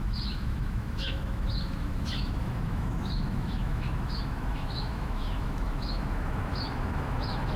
stolzembourg, church, bell, street
At the old church from 1761 of Stolzembourg. The church bell and passing traffic on the nearby road.
It's half past nine on a mellow summer morning.
Stolzembourg, Kirche, Glocke, Straße
Bei der alten Kirche aus dem Jahr 1761 in Stolzemburg. Die Kirchenglocke und Verkehrsgeräusche von der nahe gelegenen Straße. Es ist halb zehn an einem freundlichen Sommermorgen.
Stolzembourg, église, cloches, rue
A la vieille église de Stolzembourg, construite en 1761. La cloche de l’église et le trafic sur la route proche.
Il est 9h30, un doux matin d’été.
Project - Klangraum Our - topographic field recordings, sound objects and social ambiences